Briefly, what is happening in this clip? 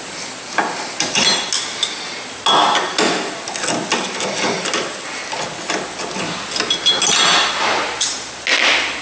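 Light metallic clicks and taps of hand tools at a car's front wheel hub.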